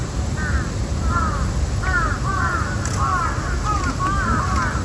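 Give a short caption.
Several birds calling over and over, with short arching calls that often overlap, above a steady low rumble.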